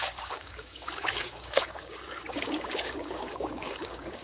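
Shallow water sloshing and splashing with scattered small drips and clicks, as hands grope through water and mud at the bank.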